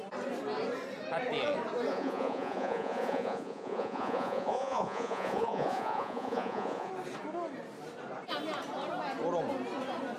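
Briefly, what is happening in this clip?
Many overlapping voices chattering at once in a large, crowded dining hall, with a nearer voice standing out now and then.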